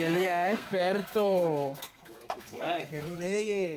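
A person's voice calling out in long, drawn-out tones that slide up and down in pitch, with a short break about two seconds in.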